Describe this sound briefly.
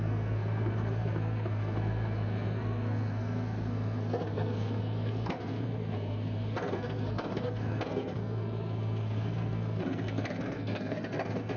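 SDLG E680F crawler excavator's diesel engine running steadily under working load as it digs, with a few short knocks from the bucket and boom.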